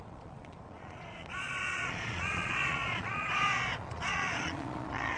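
Hooded crow cawing: a series of about seven repeated caws, starting about a second in.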